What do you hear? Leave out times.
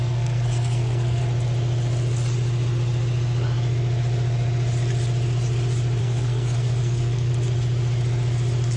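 Steady, loud low hum of a greenhouse ventilation fan running without change.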